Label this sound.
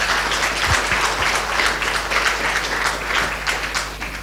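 applause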